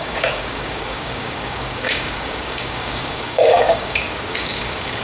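Chocolate syrup being squeezed from a squeeze bottle into a measuring spoon and tipped into a blender jug: a few short, quiet squelches and clicks, the clearest about two-thirds of the way through.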